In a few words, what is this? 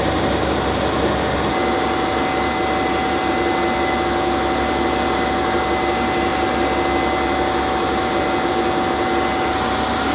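machine hum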